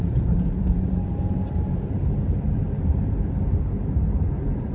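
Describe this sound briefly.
Steady rumble of a car driving along a city road, engine and tyre noise heard from inside the car.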